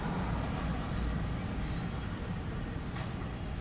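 Norfolk Southern double-stack intermodal freight train rolling past, its wheels on the rails making a steady low rumble, with one sharper click about three seconds in.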